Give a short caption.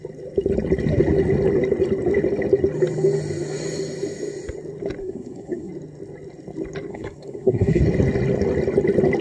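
Underwater: a diver breathing through a regulator.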